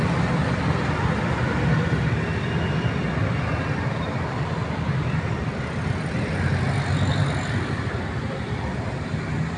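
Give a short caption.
Dense road traffic of motorcycles and cars pulling away over a railway level crossing as the barriers lift.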